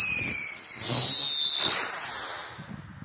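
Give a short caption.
Firehawk Ladybug aerial spinner firework lit: a few faint crackles from the burning fuse.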